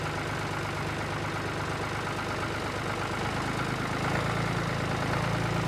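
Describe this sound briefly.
Tractor engine running steadily at idle, its low note stepping up and down a few times.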